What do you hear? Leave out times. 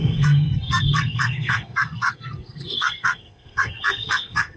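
Birds calling in rapid runs of short, sharp chirps.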